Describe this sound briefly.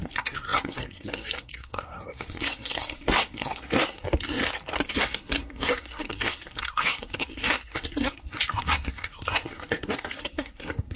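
Close-miked chewing of a mouthful of grilled beef intestine.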